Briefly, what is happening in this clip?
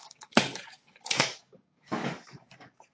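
Hands opening a box of hockey trading cards: irregular bursts of crinkling and rustling packaging, with clicks and knocks of hard plastic card holders being handled.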